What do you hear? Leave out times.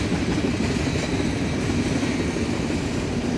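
Freight train cars (boxcars, tank cars and lumber flatcars) rolling past, a steady, even noise of steel wheels on the rails.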